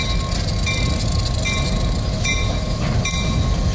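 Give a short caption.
Diesel freight locomotive approaching a grade crossing and sounding its horn.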